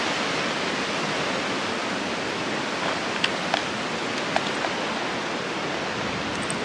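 Steady rush of wind noise, with a few faint short clicks about halfway through.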